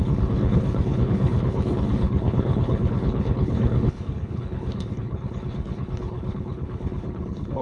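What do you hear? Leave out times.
Small engine running steadily with rapid, even firing pulses.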